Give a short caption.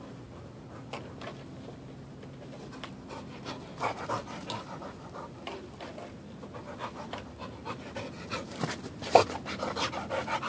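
A dog panting hard in repeated bouts.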